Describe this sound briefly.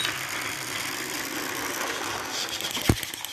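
Battery-powered Tomy Trackmaster Diesel 10 toy train running on plastic track, its small motor and gears whirring steadily with a light rattle.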